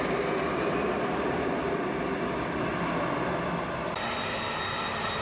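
Kawasaki C-2's twin turbofan jet engines running at takeoff power, a loud steady jet noise. About four seconds in, the sound changes abruptly to a different jet running with a thin steady high whine.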